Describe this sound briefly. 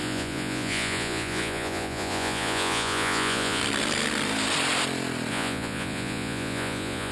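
Racing motorcycle engine run hard, its pitch rising and falling as the rider accelerates, shifts and backs off through the corners. Dense wind rush on the helmet-mounted microphone runs under it.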